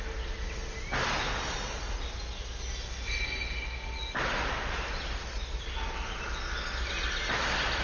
Park Górnik, Siemianowice Śląskie - metal workshop / factory
at the edge of park Górnik, sounds from a nearby factory or metal workshop
(Sony PCM D50, DPA4060)
Siemianowice Śląskie, Poland, 22 May 2019